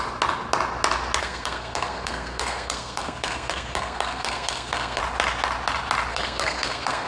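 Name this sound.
hand clapping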